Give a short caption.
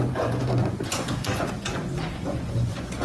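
Domestic electric sewing machine stitching through thick denim in three short stop-start bursts.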